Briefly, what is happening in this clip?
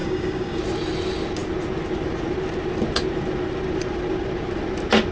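A few light, sharp clicks of a hobby knife and the laser-cut plywood kit sheet being handled on a table.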